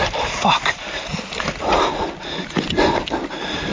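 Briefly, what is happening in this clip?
Mountain bike descending a rooty dirt forest trail: tyres running over dirt and roots with frequent knocks and rattles from the bike, over a steady rumble of wind on the camera microphone.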